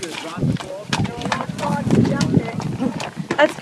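A horse's hooves stepping and splashing through shallow muddy water, a run of short irregular knocks and splashes, with voices talking over them toward the end.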